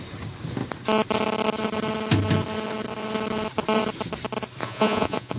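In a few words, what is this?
buzz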